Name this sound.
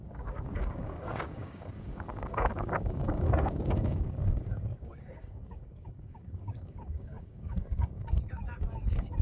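wind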